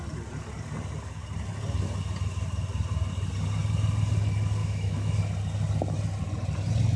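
Rock buggy engine working under load as the buggy crawls over a boulder, a low steady rumble that revs up about one and a half seconds in and again near the end.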